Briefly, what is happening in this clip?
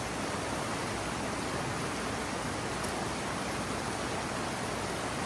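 Water rushing steadily through a breach opened in a beaver dam, a constant foaming flow pouring through the gap.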